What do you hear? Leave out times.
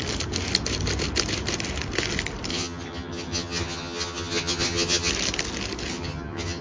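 Packaging being crinkled and torn open by hand as a component is unwrapped.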